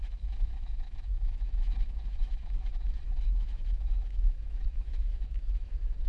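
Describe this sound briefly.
Steady low rumble of wind on the microphone of a moving bicycle, with faint noise of tyres rolling over packed snow.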